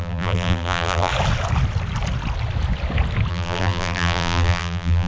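Wind rumbling on the microphone over water splashing and slapping beside a small kayak on choppy sea, with irregular splashes.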